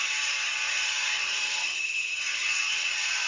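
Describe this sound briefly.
A steady, high-pitched whirring noise like a power tool running.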